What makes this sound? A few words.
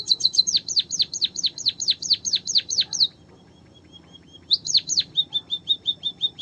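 munia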